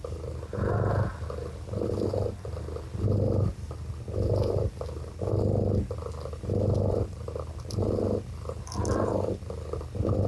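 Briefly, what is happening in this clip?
Nursing mother cat purring.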